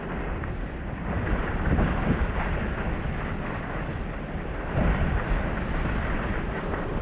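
Skis sliding over groomed snow, with wind buffeting the microphone. It swells louder about one and a half seconds in and again about four and a half seconds in.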